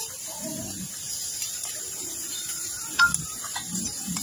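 Meat sizzling faintly on a wire grill over charcoal, with a few light clicks of chopsticks against the grate and meat, the sharpest about three seconds in.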